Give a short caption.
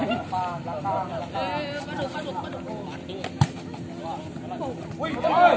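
Players and onlookers shouting and chattering.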